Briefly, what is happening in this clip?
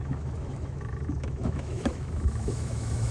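Outboard motor of a rigid inflatable boat running under way, its steady engine note mixed with wind and water rushing past the hull.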